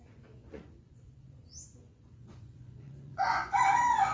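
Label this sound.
rooster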